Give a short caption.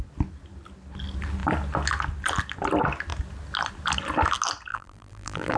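Close-miked chewing of a mouthful of spicy braised cutlassfish and rice: many quick mouth clicks and smacks.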